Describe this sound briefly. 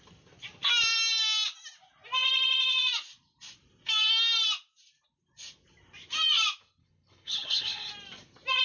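Goat kids bleating over and over with loud, quavering calls while they are held and sprayed on the mouth for orf, with short clicks between the calls.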